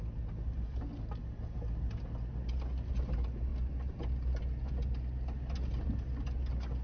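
Car engine running steadily under load as the car climbs a rough dirt track, heard from inside the cabin, with scattered knocks and rattles from the body and suspension over the bumps.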